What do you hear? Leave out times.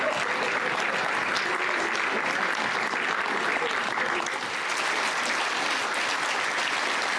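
A cinema audience applauding, steady and unbroken.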